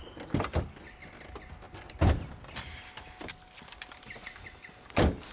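Pickup truck doors being opened and shut: a few light clicks and knocks, then two solid door slams about three seconds apart, the second the loudest.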